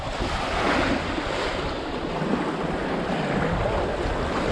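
Small waves breaking and washing onto the beach in shallow surf, with wind buffeting the microphone in a low, uneven rumble.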